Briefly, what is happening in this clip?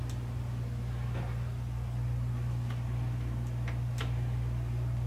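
Steady low hum in the workshop, with a few light, sharp clicks from test probes being handled and touched against the power-supply board's connector pins.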